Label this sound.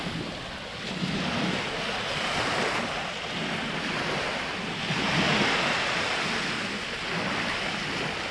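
ocean waves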